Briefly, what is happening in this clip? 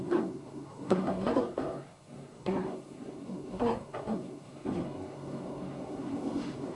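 Pool cue striking and billiard balls clacking.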